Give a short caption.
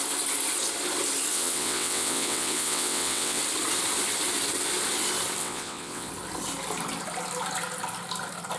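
A Japanese squat toilet's lever flush valve is flushed.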